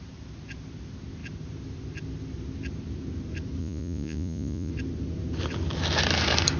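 Clock ticking about one and a half times a second over a low sustained drone that swells steadily louder. A rushing whoosh builds about five and a half seconds in and ends in a sharp hit about a second later.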